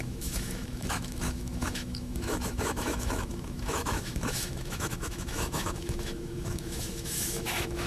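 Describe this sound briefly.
A fine steel fountain-pen nib scratching across paper as words are written, stroke by stroke, with the light feedback of the nib on the paper. A faint steady hum runs underneath.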